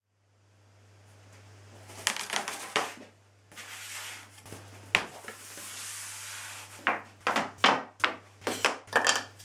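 Wooden case parts, thin bent sides and solid blocks, being handled and set down on a workbench: scattered light knocks and clatters, thickest in a run of sharp knocks from about six and a half seconds in. A steady low hum sits underneath.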